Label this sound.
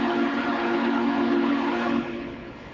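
steam locomotive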